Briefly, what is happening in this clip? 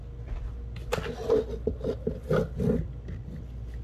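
Hand and kitchen items handled on a floured wooden board.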